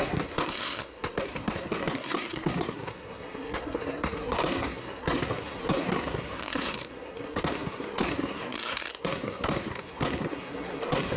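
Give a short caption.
Svea Fireworks Asgaard consumer fireworks cake (91 shots, 22 mm tubes) firing a rapid, uneven barrage of sharp shots, some close together in clusters.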